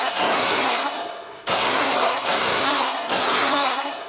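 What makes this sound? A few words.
handgun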